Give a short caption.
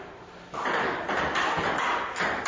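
Table tennis ball ticking back and forth off paddles and table in a rally.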